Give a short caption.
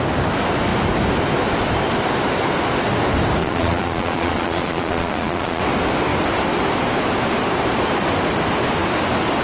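Steady rushing of the Animas River's fast-flowing water.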